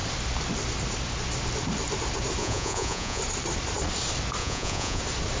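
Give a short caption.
Charcoal pencil scratching across sketchbook paper in short, repeated shading strokes, on and off.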